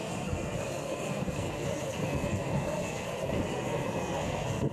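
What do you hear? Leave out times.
A few light clicks.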